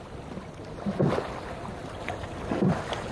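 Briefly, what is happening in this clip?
Wooden oars of a small rowing boat being pulled in a steady rhythm.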